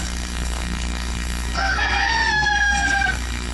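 A rooster crowing. The tail of one crow ends just as the sound begins, and a full crow of about a second and a half starts about one and a half seconds in, both over a faint low hum.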